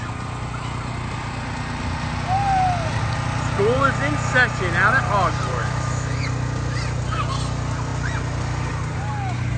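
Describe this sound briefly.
Engines of slow-moving parade vehicles running with a steady low hum, while many spectators' voices call out and chatter over it.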